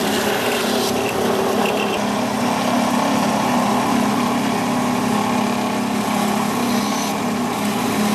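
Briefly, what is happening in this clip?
Belt sander running loudly and steadily, a wooden hat jack end block held against the moving belt and sanded down to a marked line. The hiss of the belt on the wood swells and fades several times as the block is worked.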